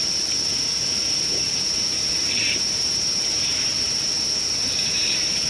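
Steady, high-pitched insect drone, with a few faint, brief chirps over it.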